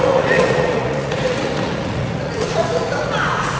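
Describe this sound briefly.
Badminton doubles rally in a large hall: repeated sharp racket strikes on the shuttlecock, with a few short shoe squeaks on the court floor, over a steady low hum and background voices.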